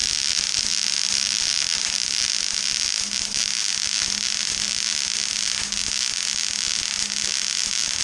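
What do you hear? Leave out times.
Arc welding on a steel mower deck.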